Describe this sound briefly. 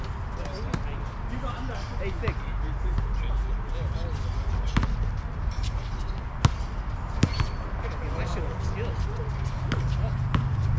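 Basketball bouncing on an outdoor hard court as a pickup game is played, scattered sharp thuds over a steady low rumble.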